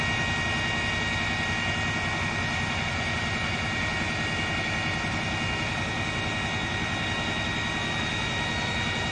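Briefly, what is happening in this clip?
Paccar MX-13 12.9-litre six-cylinder diesel truck engine running steadily, with a steady high whine over its rumble.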